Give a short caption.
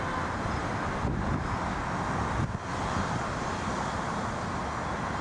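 Jet engines of a Boeing 737-600 running at takeoff thrust, a steady rushing noise with a faint high whine on top, as the airliner rolls down the runway and climbs away.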